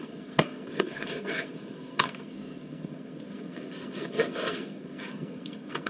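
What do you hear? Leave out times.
Chef's knife cutting a raw fish fillet into chunks on a plastic cutting board: irregular knocks of the blade on the board, with soft scraping strokes as it slices through.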